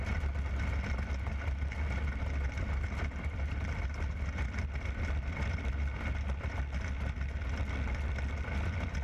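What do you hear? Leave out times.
360 sprint car's 360-cubic-inch V8 running at race pace on a dirt oval, heard from on board the car, loud and steady.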